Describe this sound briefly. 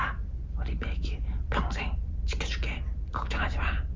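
A man whispering, in short phrases.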